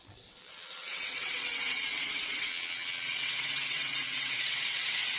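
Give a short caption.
Angle grinder with a thin cut-off disc cutting through flat steel bar. The motor whine shifts in pitch a few times as the disc is pressed into the cut.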